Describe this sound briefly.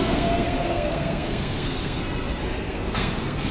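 New York City subway train coming to a stop at the platform, its running rumble fading as it slows.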